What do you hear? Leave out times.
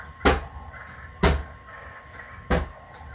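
Wild turkeys pecking at a glass patio door: sharp taps and knocks on the glass in irregular clusters, often two or three in quick succession.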